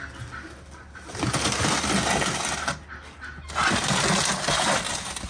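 Large metal tray scraping across the floor of a brick wood-fired oven as it is pushed in under a whole lamb, in two scrapes of about a second and a half each.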